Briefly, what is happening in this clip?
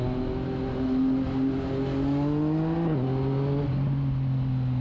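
2021 Yamaha MT-09's inline three-cylinder engine running through an Akrapovič exhaust while riding.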